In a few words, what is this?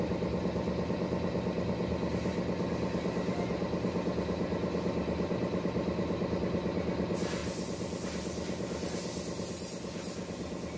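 factory machinery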